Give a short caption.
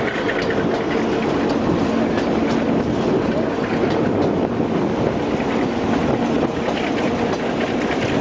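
Diesel-hauled commuter train on the move, heard from a carriage window.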